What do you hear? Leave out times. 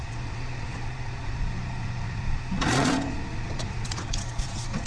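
Scattered faint clicks and knocks of a soldering iron and a circuit board being handled and set down on a wooden workbench.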